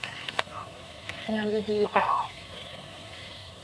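A person's voice speaking softly in Thai, coaxing ("ไปนอนดีๆ", "go to sleep nicely"), about one and a half seconds in. Light clicks and rustles are scattered through the rest.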